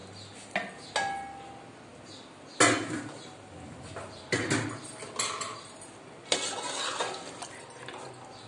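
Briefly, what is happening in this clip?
Tomato masala sizzling in oil in a steel frying pan as it is stirred with a wooden spoon.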